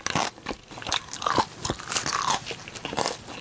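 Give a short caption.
Close-miked chewing of crunchy food.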